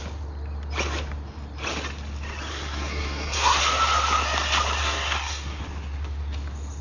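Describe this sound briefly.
Bezgar HM124 brushless RC car running on a 3S LiPo: the motor whine rises and falls in repeated bursts of throttle, with tyre noise on the dirt.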